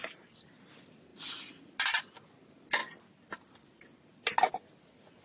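Metal spatula clinking against a black iron cooking pan while stirring a curry: a handful of separate sharp clinks, the loudest about two seconds in.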